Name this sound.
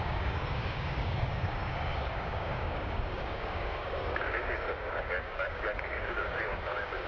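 jet engine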